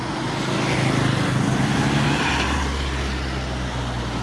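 Airbus A319-111 on final approach, its two CFM56 turbofan engines giving a steady low drone under a rushing hiss, swelling slightly about a second in.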